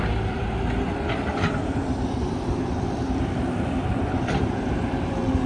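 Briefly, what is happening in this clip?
Caterpillar 312B hydraulic excavator's diesel engine running under working load, its pitch rising and falling as the hydraulics work the arm and bucket. Occasional sharp knocks and clanks.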